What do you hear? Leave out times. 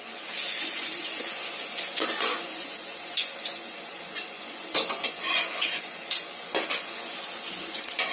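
Cabbage pakoras sizzling steadily as they deep-fry in hot oil in a wok.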